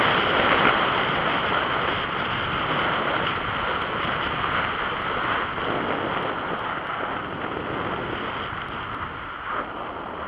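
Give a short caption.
Wind rushing over a mountain-bike action camera's microphone, mixed with the tyres rolling on a paved and gravel path.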